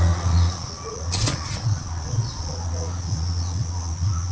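Steady high chirring of insects in the background, with one sharp snip of pruning shears about one and a half seconds in.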